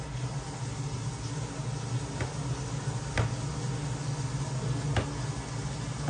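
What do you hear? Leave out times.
A steady low machine hum, with scattered light knocks and clicks as a knife cuts into a raw leg of lamb and taps the stainless steel tray beneath it.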